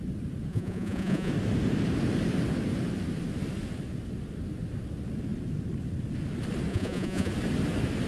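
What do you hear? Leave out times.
Recorded ocean surf washing up a sandy beach.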